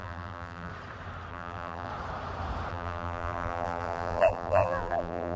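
Steady background hiss, then near the end a dog gives three or four short, high yips with whining bends in pitch as it plays.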